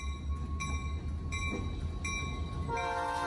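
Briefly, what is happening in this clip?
Norfolk Southern six-axle diesel locomotive sounding its multi-tone air horn.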